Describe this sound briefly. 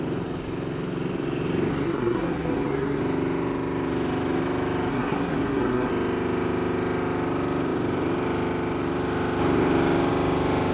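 Construction-site machinery running steadily.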